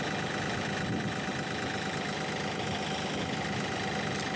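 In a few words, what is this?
tractor engine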